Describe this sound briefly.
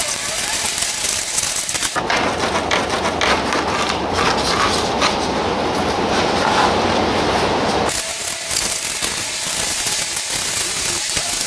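A brush dabbing and scrubbing wet black tile grout onto a cement-coated styrofoam rock piece: soft, scratchy, crackling strokes over a steady hiss.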